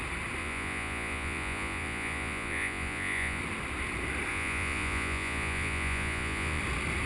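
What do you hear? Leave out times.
Steady wind rushing over a GoPro camera's microphone on a paraglider in flight.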